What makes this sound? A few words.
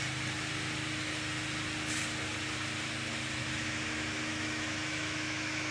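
machine hum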